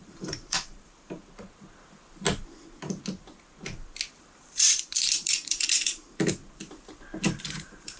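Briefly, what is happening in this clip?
Irregular light metal clicks and clacks of locking pliers squeezing the retaining clip onto the drive shaft of a Tecumseh 37000 snowblower starter.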